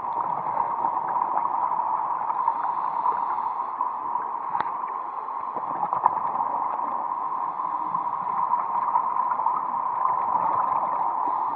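Underwater ambience through a camera's waterproof housing: a steady muffled hiss with faint scattered clicks and crackles, and one sharper tick about four and a half seconds in.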